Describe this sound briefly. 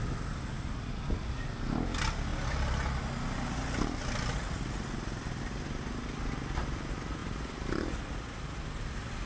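Street ambience with passing motor traffic: a steady low rumble of vehicle engines going by, a few of them briefly louder, with people's voices in the background.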